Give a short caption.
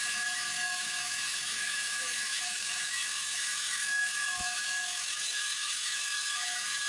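CNC drum grinding machine's motor-driven abrasive wheel running against a turning stainless steel drum.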